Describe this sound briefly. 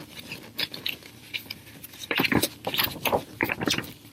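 Printed paper pages rustling and crinkling as they are handled and turned close to the microphone.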